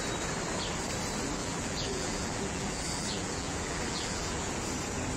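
A bird chirping, short high calls repeating about once a second, over a steady background hiss.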